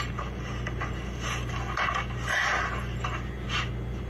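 A sharp knock about two seconds in, followed by brief scraping and scuffing sounds, over a low steady hum.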